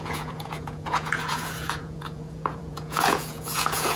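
Small cardboard box being handled on a tabletop: light scrapes and taps, with a louder scuff about three seconds in.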